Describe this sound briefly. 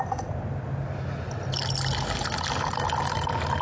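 Tea poured from a clay gaiwan into a glass pitcher.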